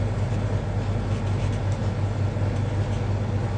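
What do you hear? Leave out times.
Steady low hum and background rumble, with faint strokes of a felt-tip marker writing on paper.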